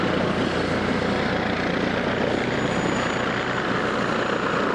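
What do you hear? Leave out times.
Eurocopter EC155B helicopter on its landing approach and in a low hover: the steady noise of its twin turbine engines, five-blade main rotor and Fenestron ducted tail rotor, growing slowly louder as it comes in close.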